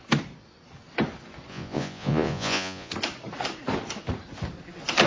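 A door being worked and a string of irregular knocks and thuds as a man stumbles and bumps about, drunk, with the loudest clatter near the end.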